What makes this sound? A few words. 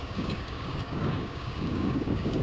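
wind noise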